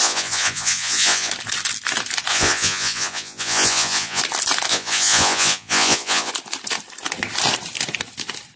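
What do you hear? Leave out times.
Foil wrapper of a Topps 2021 Series 1 baseball card pack being torn open and crinkled by hand.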